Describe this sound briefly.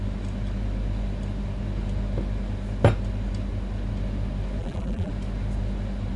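Metal hand tools clinking and knocking against the steel pump housing of a salon chair's hydraulic lift as it is taken apart.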